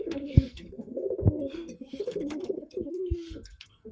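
Domestic pigeons cooing in a loft, several birds' low, wavering coos overlapping and fading near the end. A few short knocks come in between.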